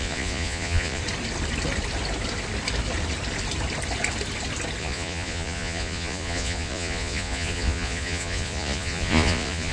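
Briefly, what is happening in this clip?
Water trickling steadily into a koi pond.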